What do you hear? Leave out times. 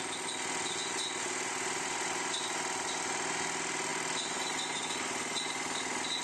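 Engine running steadily at one constant speed, with no revving or change in pitch.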